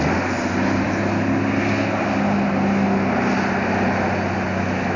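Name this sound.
truck engine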